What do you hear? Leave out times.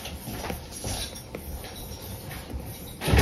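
Apple Pencil tip tapping and sliding on an iPad's glass screen during sketching: light, irregular clicks.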